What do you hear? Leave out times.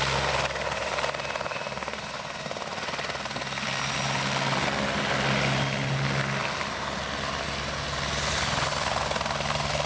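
Eurocopter AS355N Ecureuil 2 twin-turbine helicopter lifting off and flying: a steady high turbine whine over rotor noise throughout.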